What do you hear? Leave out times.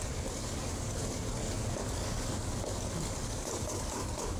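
Wooden spatula stirring and scraping chopped vegetables around a nonstick wok, over a steady low rumble.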